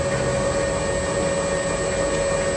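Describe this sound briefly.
Commercial front-load washing machine running as its drum tumbles laundry: a steady motor whine over the hum of the turning drum.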